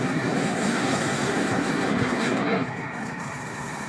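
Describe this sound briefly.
Passenger train passing close, its carriages' wheels running on the rails.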